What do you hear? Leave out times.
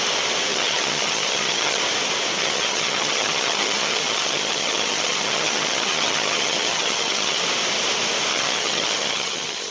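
Steady rain falling in a dense, even hiss.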